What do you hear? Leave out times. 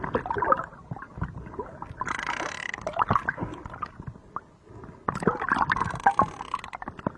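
Field sound at sea from around a rescue boat.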